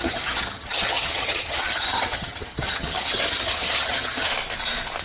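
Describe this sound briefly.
Bull terrier puppy eating dry kibble.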